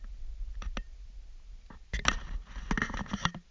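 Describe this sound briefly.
Wind rumbling on a handheld action camera's microphone, with scratching and clicking handling noise from fingers on the camera housing.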